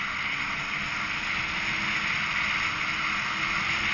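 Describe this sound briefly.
Wind rushing over the camera microphone on a moving motorcycle, with the engine note faint underneath, its pitch drifting up and down a little.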